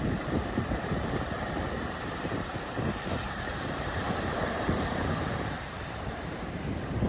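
Wind buffeting the microphone in uneven low gusts over the rushing noise of surf breaking on a rocky shore.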